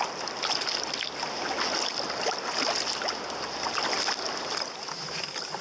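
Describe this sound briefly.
Water splashing and lapping against a plastic sea kayak as it is paddled, with short knocks and splashes from the strokes; later, faint voices.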